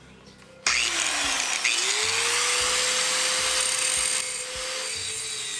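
Electric angle grinder with an abrasive cut-off disc switching on about half a second in: its whine rises to full speed, then it cuts into a steel pipe, the level dipping slightly as the disc bites into the metal.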